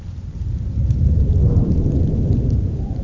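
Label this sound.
thunder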